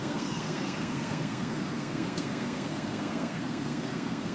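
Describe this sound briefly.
Steady low rumbling background noise outdoors.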